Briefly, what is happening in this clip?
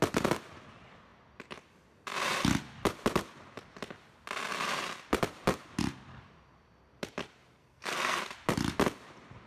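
Consumer aerial fireworks going off in quick succession.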